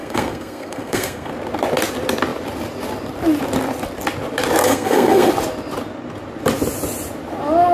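Cardboard box and plastic packaging being handled and opened: rustling with scattered sharp taps and clicks, the loudest about four and a half seconds in. A brief voice sound near the end.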